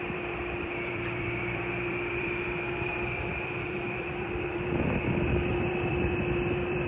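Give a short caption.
2007 Gehl DL10L55 telehandler driving along, its diesel engine running steadily under a constant high whine.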